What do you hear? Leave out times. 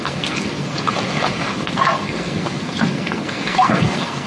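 A white mink swimming in a pool of water under wire mesh: faint, irregular small splashes and clicks.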